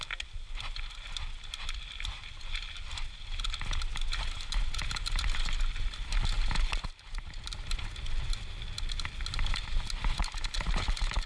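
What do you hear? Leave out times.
Downhill mountain bike ridden fast down a dirt trail: tyres rolling over dirt and gravel while the chain and frame rattle and clatter over bumps, with wind buffeting the microphone.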